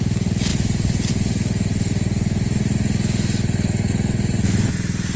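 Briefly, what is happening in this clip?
Repeated sharp cuts of a hand sickle slicing through rice stalks, over the steady hum of a small engine-driven rice threshing machine running in the background.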